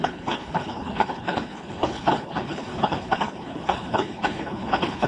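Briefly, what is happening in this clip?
Freight train of tank wagons rolling past close by: steel wheels clacking over the rail joints in a continuous string of sharp knocks, over a steady rumble.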